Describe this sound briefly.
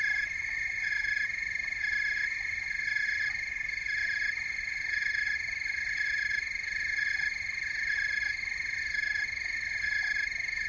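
Steady high-pitched animal chorus: several overlapping shrill tones held without a break.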